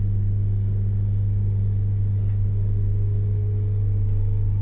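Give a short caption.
JR Hokkaido 721 series EMU motor car (MoHa 721) pulling away under power, heard onboard.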